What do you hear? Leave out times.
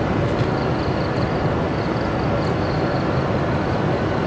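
Steady hum and rumble of a 45-tonne electric locomotive working in a freight yard. Faint high chirping comes and goes over it, with a few sharp clicks.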